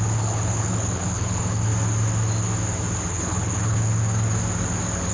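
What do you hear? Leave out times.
Steady high-pitched chorus of crickets trilling without a break, over a steady low hum.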